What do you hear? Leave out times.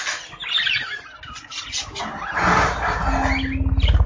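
A flock of budgerigars chattering continuously with quick chirps, warbles and squawks.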